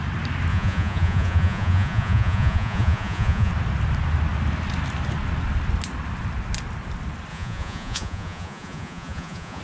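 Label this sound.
snapping sticks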